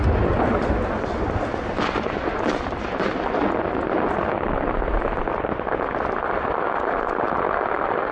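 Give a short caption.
Aerial fireworks.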